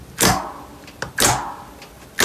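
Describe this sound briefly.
Hands pressing, squeezing and pulling apart thick slime, with crackly, crinkly tearing sounds. A green slime dome is pushed in and torn first.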